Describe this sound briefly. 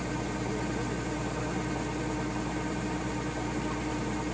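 Heavy farm machine's engine and drive running steadily, with several constant mechanical whines over a wide, even noise.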